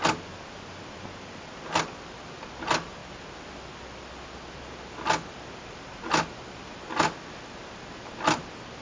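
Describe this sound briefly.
Selector knob of a 1946 Packard 'Butler' wallbox being turned one selection at a time, its title drum clicking into each detent.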